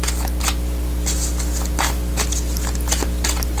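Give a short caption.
A tarot deck being shuffled and handled by hand: scattered light clicks and flicks of the cards.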